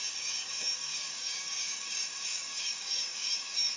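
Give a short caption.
Hot-air rework station blowing a steady hiss of hot air onto a phone logic board to desolder a metal shield, with a few faint ticks of metal tools on the board.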